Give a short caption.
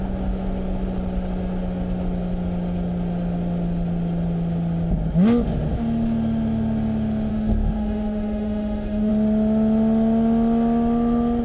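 Porsche 718 Spyder's naturally aspirated 4.0-litre flat-six with sports exhaust, pulling through the gears.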